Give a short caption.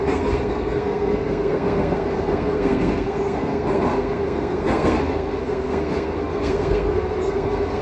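Metro train running at steady speed through a tunnel, heard from inside the carriage: a loud, continuous rumble of wheels on rail with a steady whine held at one pitch, and now and then a faint click from the track.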